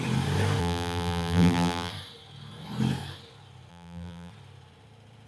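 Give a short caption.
1974 BMW R90/6's air-cooled flat-twin engine running, revved with the throttle.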